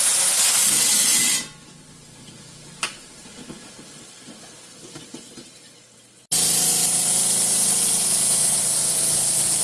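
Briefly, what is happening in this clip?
A 10-inch Hi-Tech lapidary saw cutting a slab off a chalcedony and jasper rock, a loud steady grinding hiss over the motor's hum.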